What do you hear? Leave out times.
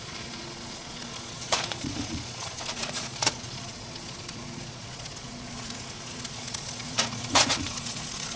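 Bacon sizzling on a hot foil-lined tray on a grill, a steady hiss that grows gradually louder, with sharp crackles now and then.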